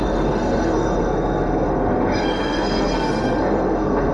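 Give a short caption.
EMD GR-12 diesel locomotive running along the track, heard close from its outside walkway: a steady loud mix of engine and wheel-on-rail noise.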